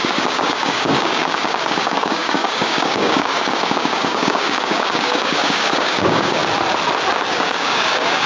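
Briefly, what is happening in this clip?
Fireworks display: a dense, continuous rapid crackling from crackle shells, steady throughout with no single big boom standing out.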